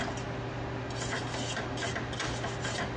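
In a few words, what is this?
scraping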